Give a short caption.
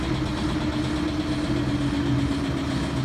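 LG WT7800 top-load washer's drum spinning at speed in the final spin of a tub-clean cycle.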